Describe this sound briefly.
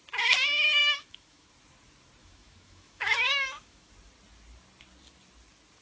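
Tabby cat chirping and chattering: six short calls, the two longest with a fast, wavering trill in the pitch.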